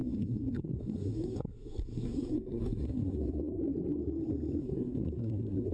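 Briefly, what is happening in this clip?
Muffled underwater sound on a scuba dive: a steady low rumble.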